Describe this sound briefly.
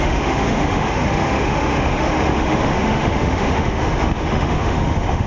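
Racing kart engine at race pace, heard close up from the kart itself, its pitch repeatedly rising and falling as the driver accelerates and lifts through the corners.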